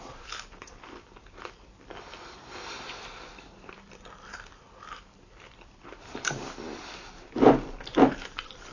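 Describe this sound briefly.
A man chewing coated chicken chunks close to the microphone: a run of small crunches and wet mouth sounds.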